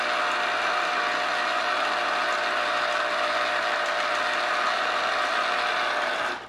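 Small electric citrus juicer's motor running as a lemon half is pressed down onto its spinning reamer, a steady whir that stops suddenly near the end when the pressure is released.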